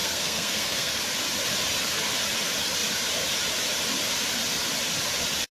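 A waterfall rushing steadily, a full curtain of water falling into a pool, which cuts off abruptly near the end.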